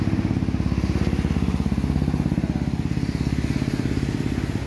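An engine running steadily with a fast, even throb.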